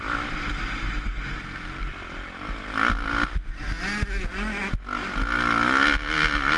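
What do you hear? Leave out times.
KTM 250 SX-F motocross bike's four-stroke single-cylinder engine ridden hard, its revs rising and falling over and over as the throttle is opened and closed.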